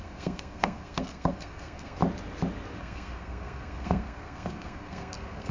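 Dough scraper cutting milk into a crumbly scone dough of flour and butter in a bowl, with about nine short, irregular taps as the blade chops down into the mixture, most of them in the first half.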